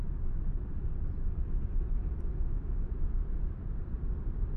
Vilvorde, Belgique - Highway overpass
The famous highway overpass called 'viaduc de Vilvorde' or 'viaduct van vilvoorde'. Recorded below the bridge, it's a very-very-very depressive place, especially by winter.